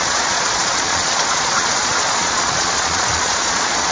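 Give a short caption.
Heavy rain falling steadily, an even, dense hiss of drops with no distinct thunder.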